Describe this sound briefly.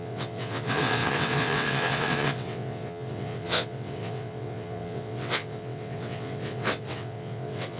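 A steady low machine hum in the workshop, with scattered knocks and clunks as a wooden board and a bar clamp are handled on a steel plate.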